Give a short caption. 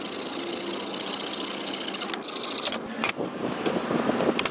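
Wood being worked by hand: the rasping strokes of a folding pruning saw cutting through a thin pole, among knocks and scrapes of logs being handled. The sound changes abruptly several times.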